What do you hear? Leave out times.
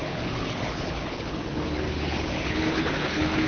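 City traffic on a rain-wet street: a steady hiss of tyres on wet pavement.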